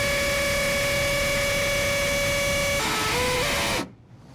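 DeWalt cordless drill running at steady speed while drilling a fixing hole through the back of a plastic socket box into the wall. Its whine drops in pitch about three seconds in and stops about a second later. It starts again with a rising whine near the end.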